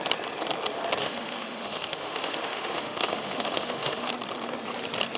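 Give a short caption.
Battery-powered Plarail toy train running along plastic track: the small motor and gearbox whir steadily while the wheels click over the track joints.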